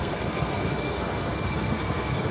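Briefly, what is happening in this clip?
Rescue helicopter hovering, a steady rotor and engine noise with a thin high whine held over it.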